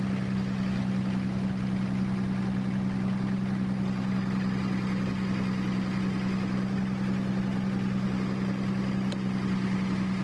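Diesel generator engine running steadily in dual-fuel mode, burning diesel with natural gas injected, giving a constant low hum with no change in speed.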